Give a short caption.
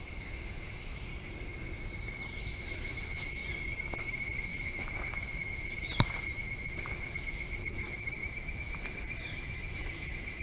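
Steady, high-pitched insect chorus, a fast pulsing drone that holds on one pitch throughout, with a few faint chirps.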